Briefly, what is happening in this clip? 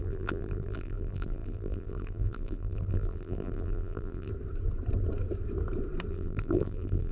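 Underwater sound picked up by a camera held below the surface over a coral reef: a steady low rumble and gurgle of water with many faint scattered clicks.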